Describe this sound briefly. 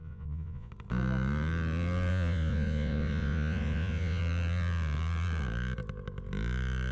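Yamaha PW50's small two-stroke single-cylinder engine running and revving up and down as the mini dirt bike rides a dirt track. The pitch swings with the throttle, and the sound changes abruptly several times.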